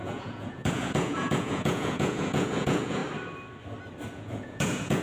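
A hammer striking the rim of a round cutout in a ceiling overhead: a quick run of sharp knocks, about three a second, starting about a second in. The knocks pause for a moment, then start again near the end.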